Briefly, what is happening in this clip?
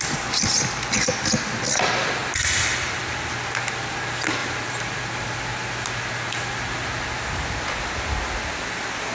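A rubber bumper plate sliding onto a steel barbell sleeve and a collar being fitted.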